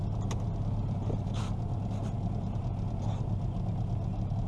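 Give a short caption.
Steady low drone of a boat motor idling.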